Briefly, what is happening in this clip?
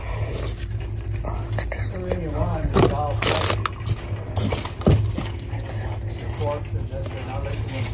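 Shop-floor background: a steady low hum with packaged goods being handled and rustled, and a few short knocks.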